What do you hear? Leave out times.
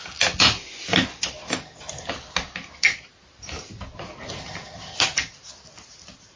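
Irregular light clicks and knocks of the chainsaw attachment's mounting plate and parts being handled and fitted by hand onto the angle grinder's head.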